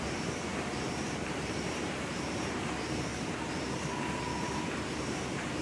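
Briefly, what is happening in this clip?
Automatic thermal film laminating machine running steadily.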